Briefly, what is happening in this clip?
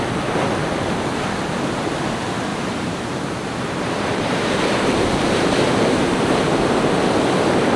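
Ocean surf breaking and washing up a sandy beach.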